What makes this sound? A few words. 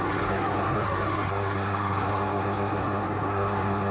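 tractor engine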